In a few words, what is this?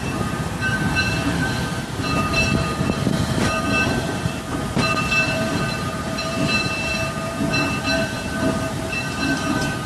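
locomotive bell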